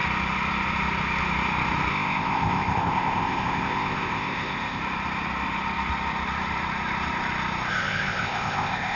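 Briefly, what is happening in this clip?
Go-kart engine running steadily through a lap, its pitch dipping slightly a few times in the corners and rising again.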